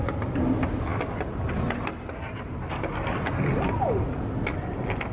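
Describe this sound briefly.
A disc-shaped puck being slid through the grooved channels of a wall-mounted maze panel, with a running scrape and irregular sharp clicks as it knocks against the channel edges.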